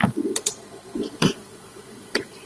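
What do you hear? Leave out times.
Scattered clicks of a computer keyboard and mouse, about eight in all, irregularly spaced and some in quick pairs.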